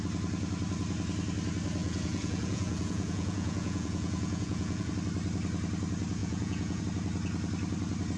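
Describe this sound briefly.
A steady low mechanical hum at one unchanging pitch, engine-like in kind.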